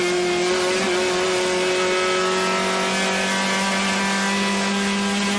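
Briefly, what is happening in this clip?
Fiat 128 race car's 1.1-litre four-cylinder engine heard from inside the cockpit, running hard with its note climbing slowly along the straights.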